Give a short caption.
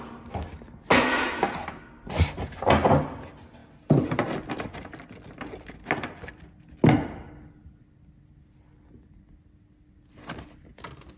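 PIT STOP mini speed creasing and perforating machine's suction-feed blower running down after being switched off.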